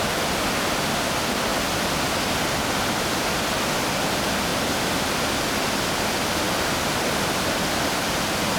十分瀑布, New Taipei City - Waterfall
New Taipei City, Pingxi District, 13 November 2012